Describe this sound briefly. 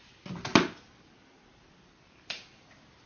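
Handling noise from vinyl and canvas bag pieces and supplies on a work table.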